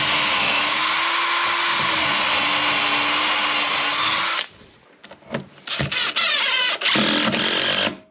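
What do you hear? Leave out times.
Cordless drill boring into a wooden hull frame.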